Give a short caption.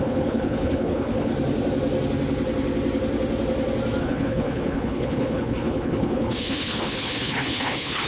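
An engine hums steadily.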